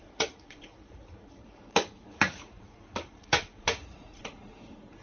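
Steel spoon knocking and clinking against a steel bowl while stirring a watery mix of mashed potato and chickpeas: about eight sharp, irregular clinks.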